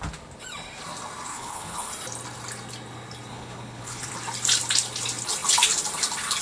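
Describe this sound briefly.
Bathroom sink tap running.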